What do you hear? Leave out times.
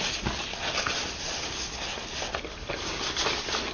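Close-miked chewing and mouth sounds of people eating pizza: small wet clicks and smacks.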